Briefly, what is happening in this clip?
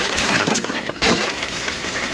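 Mountain bike rolling fast over a dry dirt trail covered in leaves and twigs: a steady noise of tyres over leaf litter, peppered with small clicks and rattles of the bike.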